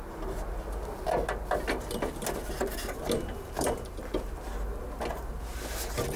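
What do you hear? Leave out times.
Handling noises from parts being pushed into a steel car trunk lid by hand: a few scattered clicks and knocks.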